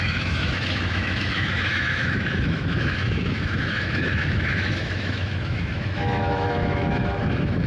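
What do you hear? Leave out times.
Amtrak passenger train running past a station platform.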